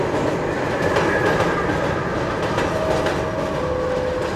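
New York City subway train running alongside the platform, its wheels rumbling and clattering over the rails. About three seconds in, steady two-note tones step down in pitch.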